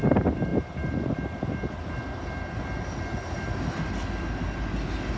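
Freight train arriving at a level crossing, led by an EMD SD70M-2 diesel locomotive. There are irregular knocks in the first second, then a steady low rumble that swells about four seconds in as the locomotive passes.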